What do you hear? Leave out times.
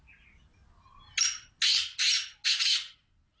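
Black francolin giving its harsh, grating call.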